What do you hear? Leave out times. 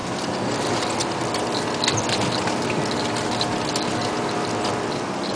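Isuzu Giga dump truck's diesel engine running steadily, heard from inside the cab, with scattered rattles and clicks from the cab and the gravel track.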